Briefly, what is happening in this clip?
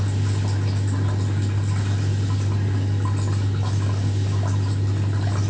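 Steady low electrical-sounding hum over a constant hiss of room noise.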